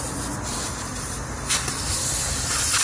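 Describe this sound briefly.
Air hissing out of a tire's valve stem as the valve core is held open with a small pointed tool, deflating the tire before it is removed.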